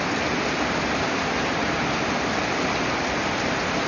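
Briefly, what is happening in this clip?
Steady rain falling with no wind, an even, unbroken hiss of drops on wet ground and puddles.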